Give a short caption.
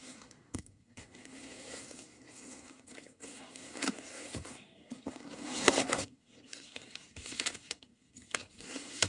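A cardboard package being opened by hand: cardboard and tape tearing and paper crinkling in a series of sharp rips and rustles.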